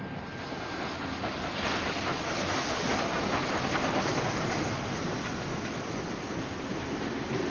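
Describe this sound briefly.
A train of passenger carriages running past.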